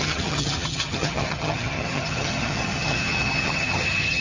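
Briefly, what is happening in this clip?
Passenger train coaches rolling past close by, their wheels clattering rhythmically over the rail joints, giving way to a steady low rumble as the train moves off.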